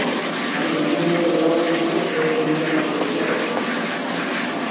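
Board duster wiping chalk off a chalkboard in quick, even back-and-forth strokes.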